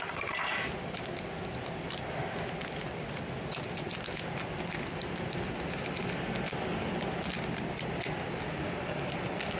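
Small hard plastic Beyblade parts clicking and clattering as they are picked up and handled, with a short crinkle of a plastic bag about half a second in. The clicks come singly and sparsely.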